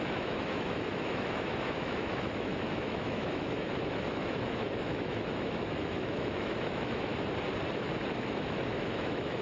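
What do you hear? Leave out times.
Airborne XT Tundra ultralight trike in cruising flight: the steady run of its engine and pusher propeller mixed with a constant rush of wind over the wing-mounted microphone, unchanging throughout.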